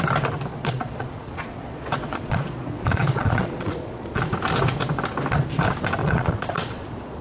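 Ratchet wrench clicking in several quick bursts, turning out the brake caliper bolts. A couple of sharp metal knocks come near the middle.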